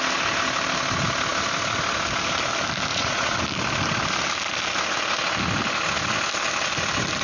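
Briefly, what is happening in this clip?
Iveco flatbed lorry's diesel engine running steadily at low revs while the lorry manoeuvres slowly.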